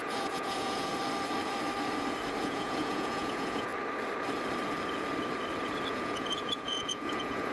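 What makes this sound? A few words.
metal lathe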